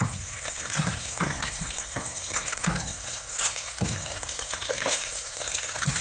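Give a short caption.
Two eggs frying in hot oil in a nonstick pan over high heat: steady sizzling with frequent crackling pops of spitting oil.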